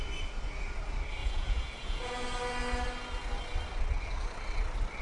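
Busy city street noise with a heavy, uneven low rumble. A horn-like tone sounds for about a second midway.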